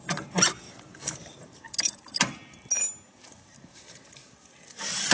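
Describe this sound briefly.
Metal clicks, clanks and clinks from the steel arms and pins of a ReadyBrute tow bar being handled: pins pulled, lever turned and arm slid out to full length.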